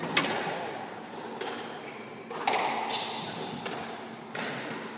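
Squash rally: sharp hits of racket on ball and ball on the court walls, about one a second, each ringing briefly in the enclosed court.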